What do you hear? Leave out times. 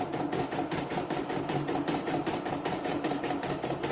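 CNY E960 computerised embroidery machine test-stitching a design after repair, the needle running at a fast, even rate while the embroidery arm's motor whine shifts pitch a few times as the hoop moves.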